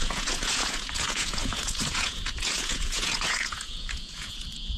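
Dry forest leaf litter crunching and rustling in quick, irregular crackles, dying down about three and a half seconds in.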